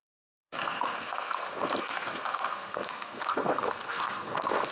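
Horses' hooves clip-clopping on a wet road, an irregular clatter of hoofbeats from more than one horse, starting under a second in after silence.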